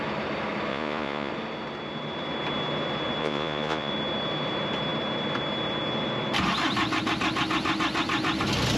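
A trailer refrigeration unit's small diesel engine cranks with a rapid, even chugging for about two seconds, then catches and settles into a steady run. This is its first start after being cleaned and repaired.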